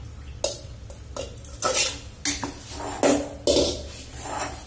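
Steel spoon clinking and scraping against an aluminium pot and a steel mixing bowl while emptying liquid into flour and stirring the batter. About six sharp clinks, the loudest two a little past three seconds in.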